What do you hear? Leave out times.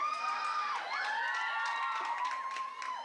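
Audience cheering and shrieking, many high voices overlapping.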